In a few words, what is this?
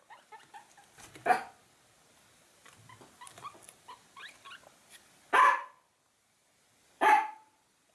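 dog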